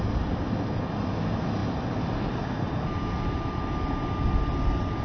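Aircraft engine noise on the ground, a steady rumble and hiss. A thin steady whine joins about two and a half seconds in.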